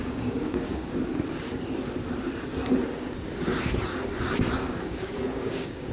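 Board duster rubbing across a whiteboard in soft wiping strokes, over a steady low hum of room noise, with a couple of faint knocks.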